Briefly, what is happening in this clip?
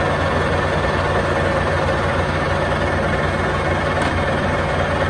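A 15 x 50 Clausing Colchester engine lathe running under power with its chuck spinning, giving a steady mechanical hum and a faint steady whine; the carriage's power cross feed is engaged.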